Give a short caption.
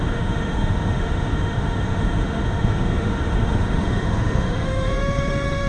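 Electric pusher motor and propeller of a Zagi v4 flying wing whining steadily in flight, heard from on board over heavy wind rush on the microphone.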